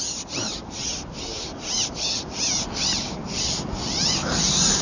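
Long fishing pole being slid hand over hand, scraping as it rubs along its rest: regular rubbing strokes, about two to three a second, loudest near the end.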